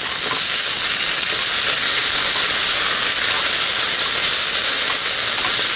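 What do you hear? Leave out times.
Tongs clicking against a cast-iron skillet as pan-fried rice cakes are turned.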